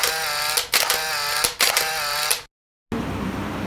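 Camera shutter clicks, about five sharp ones spaced under a second apart, over a held pitched tone. It cuts off suddenly, and after a short gap a steady hiss with a low hum follows.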